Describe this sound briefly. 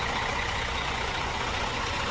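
Diesel intercity coach engines idling close by, a steady low rumble.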